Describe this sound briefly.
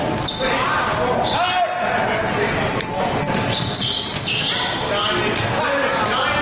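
Basketball bouncing on a hardwood gym floor as a player dribbles, amid voices in the echoing gym.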